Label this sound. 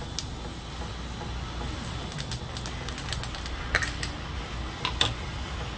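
spoon and jar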